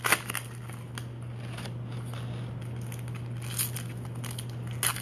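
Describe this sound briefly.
Foil wrappers of trading card packs crinkling and tearing as they are opened by hand, in irregular clusters of sharp crackles, over a steady low hum.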